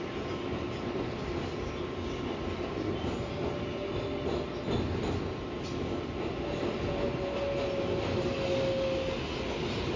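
R142A subway car running through a tunnel, heard from inside the car: a steady rumble and rattle of wheels on rail. A thin high tone comes in twice over the rumble, the longer one from about six and a half to nine seconds in.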